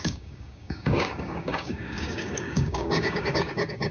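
Scratch-off lottery ticket being scratched: quick, short scrapes across its coating. They start about a second in after a brief pause.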